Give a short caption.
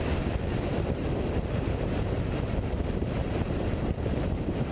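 Steady rush of wind on the microphone over the running of a BMW R1200GS boxer-twin motorcycle at road speed.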